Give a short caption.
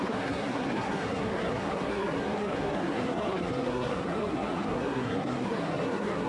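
Shallow river water rushing over stones and boulders, a steady even wash.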